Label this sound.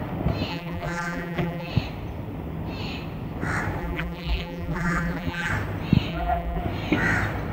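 crow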